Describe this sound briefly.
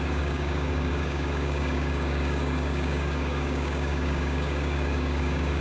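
John Deere compact utility tractor's diesel engine running at a steady, constant speed while the tractor is driven slowly, heard close up from the front of the tractor.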